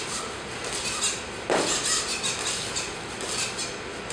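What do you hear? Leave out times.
Small one-legged hopping robot's propeller thrusters and leg motor running with a steady raspy whirr.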